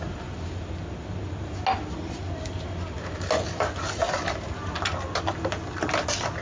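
Kitchen utensils clinking and scraping against a stainless-steel pot: one sharp clink about one and a half seconds in, then a run of quick metal clinks and scrapes through the second half.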